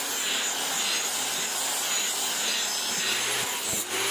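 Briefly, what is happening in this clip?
Power sanding on the polished steel of a railroad-track anvil.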